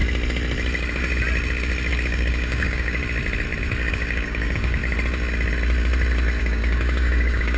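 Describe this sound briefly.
An engine running steadily at an even pace.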